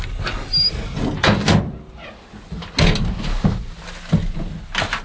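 A run of sharp knocks and bumps, about seven, over a low rumble that starts and stops suddenly.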